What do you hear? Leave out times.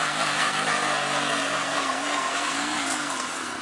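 Engine of a two-wheel tractor running hard over a dirt race track, its pitch wavering up and down as the throttle changes.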